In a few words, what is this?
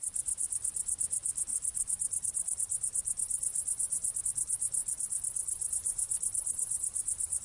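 cricket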